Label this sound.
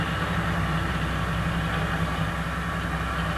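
tractor engine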